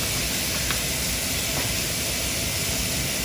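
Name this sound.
steak sizzling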